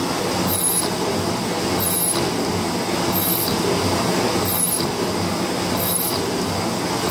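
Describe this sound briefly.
Cincinnati metal shaper running under a cut.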